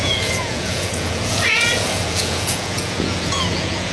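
Kitten mewing: several short, high-pitched mews, the loudest about one and a half seconds in.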